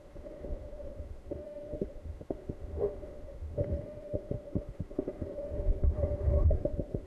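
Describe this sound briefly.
Muffled sound from an action camera held in the water while snorkeling: a low rumble and a wavering hum that comes and goes, with frequent knocks against the camera housing.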